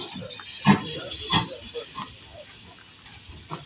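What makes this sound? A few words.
train carriage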